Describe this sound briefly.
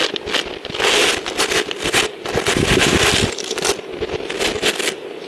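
Dry leaf litter and charcoal rustling and crunching as a hand rakes through them, with the crackle of a small campfire burning down bark and leaves. Irregular crisp clicks and crunches throughout.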